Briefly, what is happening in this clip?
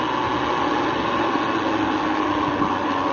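Rail trolley running along railway tracks, a steady mechanical drone.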